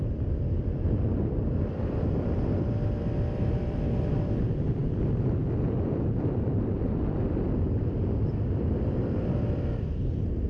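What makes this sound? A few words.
ATV engine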